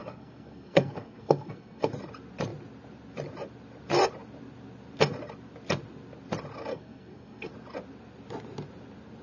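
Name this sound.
record player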